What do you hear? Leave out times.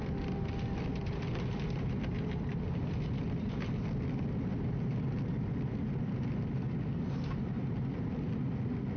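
Airbus A320 cabin noise during landing: a steady engine and airflow rush on final approach.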